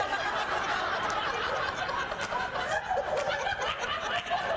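A roomful of people laughing, breaking out all at once and keeping up steadily.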